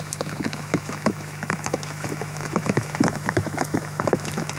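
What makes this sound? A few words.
wood fire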